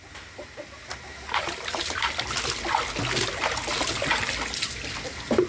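Water splashing and trickling as plastic basins are rinsed by hand and a basin of water is poured into a bucket, with chickens clucking in the background and a knock near the end.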